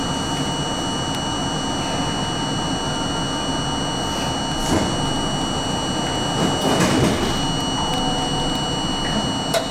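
R42 subway car standing at a station, its onboard equipment giving a steady hum with high whining tones. A few scattered clicks are heard, then a burst of air hiss near the end.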